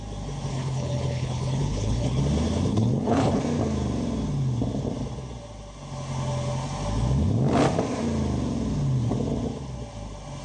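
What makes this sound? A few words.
car exhaust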